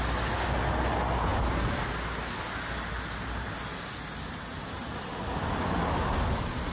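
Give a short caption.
Cars passing on a nearby road.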